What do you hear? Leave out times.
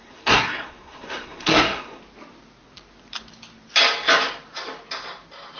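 Door handles and latches being worked: metal clicking and rattling, with a few sharp knocks.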